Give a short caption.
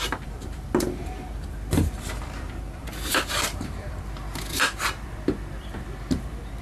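Kitchen knife chopping cucumber on a wooden cutting board: about a dozen irregularly spaced sharp knocks as the blade strikes the board, over a steady low hum.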